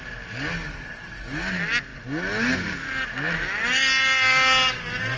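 Ski-Doo 800 E-TEC two-stroke snowmobile engine revving up and down in quick throttle blips while riding through deep powder, then held at high revs for about a second near the end before dropping off.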